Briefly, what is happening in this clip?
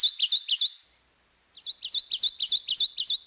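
A warbler singing.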